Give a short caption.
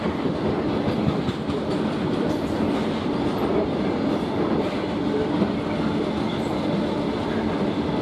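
Wagons of a loaded container freight train rolling past close by: a steady, loud rumble of steel wheels on rail with occasional clicks.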